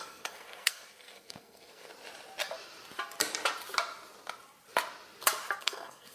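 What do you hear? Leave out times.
Knife cutting rolled butter pastry around an aluminium foil pie cup: irregular light clicks and taps of the blade against the foil and the counter, a few with a brief metallic ring.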